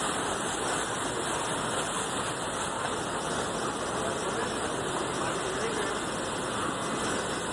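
Steady rushing water noise, even in level with no distinct splashes or knocks.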